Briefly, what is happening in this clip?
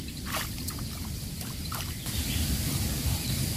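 Water splashing and sloshing as a man moves through shallow, weed-choked pond water and wades out.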